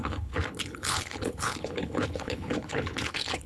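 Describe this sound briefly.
Close-miked mouth sounds of eating gwamegi (half-dried herring) wrapped with raw vegetables: continuous chewing with a dense run of crisp, wet clicks.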